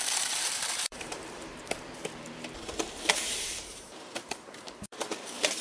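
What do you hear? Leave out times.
Skateboard on concrete.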